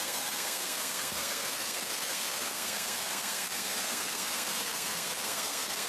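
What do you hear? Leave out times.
Small woodland waterfall splashing into its pool: a steady, even rush of water.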